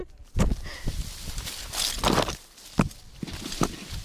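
Leaves and branches brushing and scraping against a rope jumper and her body-worn action camera as she swings into tree foliage, with a few sharp knocks and twig cracks along the way.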